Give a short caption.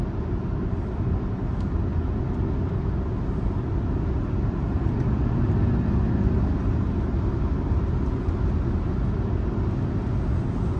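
Car driving along a road: a steady, deep rumble of road and tyre noise.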